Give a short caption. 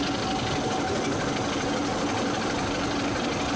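Heritage diesel train running steadily, its engine giving a constant note with a few held tones over the noise of wheels on the rails.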